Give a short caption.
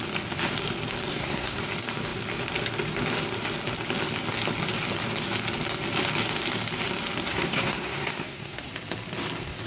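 Chicken pieces sizzling on a wire grill over a charcoal fire, a steady hiss with many small pops and crackles.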